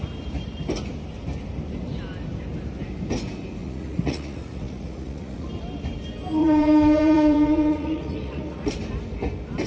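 Passenger coaches of a departing Rajdhani Express rolling slowly past with a steady rumble, their wheels clicking now and then over rail joints. About six and a half seconds in, a train horn sounds once for about a second and a half; it is the loudest sound.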